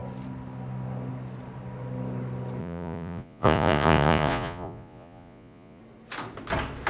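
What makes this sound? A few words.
rattling noise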